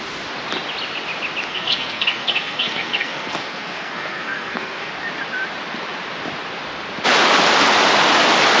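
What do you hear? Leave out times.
A shallow mountain creek rushing over rocks and small rapids, loud and steady.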